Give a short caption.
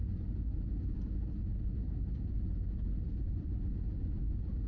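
Airliner cabin noise heard from a window seat: a steady low rumble of jet engines and airflow during the descent, with a faint steady hum above it.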